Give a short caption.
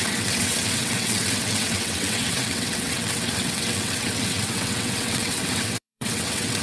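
Mayao fish pieces frying in a little oil in a nonstick wok.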